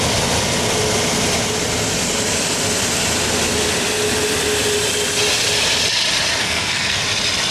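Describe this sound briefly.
Airbus A380-841's four Rolls-Royce Trent 970 turbofans running at taxi power as the jet passes close by: a loud, steady rush of jet noise with a faint high whine.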